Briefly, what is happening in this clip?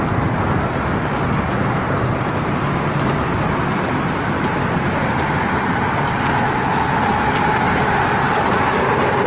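Steady drone of road traffic on a highway bridge.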